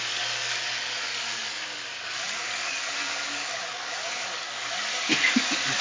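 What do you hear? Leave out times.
Small electric motors of a motorised tilting model train layout running.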